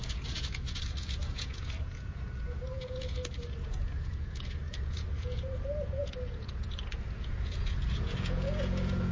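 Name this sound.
cat eating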